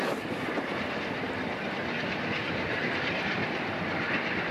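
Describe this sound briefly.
GE P42DC diesel locomotive pulling a passenger train away, its engine and the train's wheels making a steady noise.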